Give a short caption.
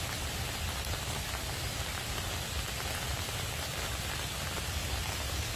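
Steady rain falling: an even hiss with scattered ticks of individual drops.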